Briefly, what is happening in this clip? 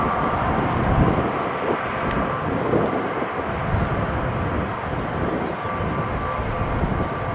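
Airbus A321neo's CFM LEAP-1A turbofans running at low taxi power.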